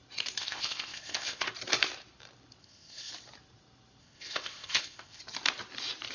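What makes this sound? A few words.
paper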